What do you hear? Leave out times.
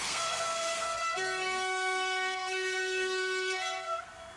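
Train running with loud rail noise.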